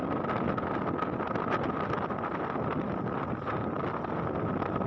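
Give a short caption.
Wind rushing over the microphone of a moving vehicle, with the vehicle's running noise underneath and a steady high tone.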